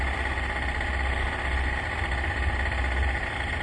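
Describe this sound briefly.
A motor vehicle's engine running steadily.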